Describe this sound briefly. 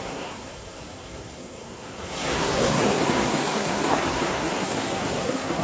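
Surf washing onto a sandy beach.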